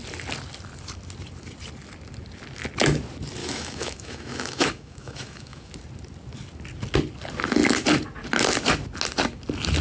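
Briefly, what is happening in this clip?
Hands kneading, stretching and pressing thick slime mixed with foam beads, making irregular wet crackles, pops and squelches as air pockets in the slime burst. The crackles come in clusters separated by quieter spells.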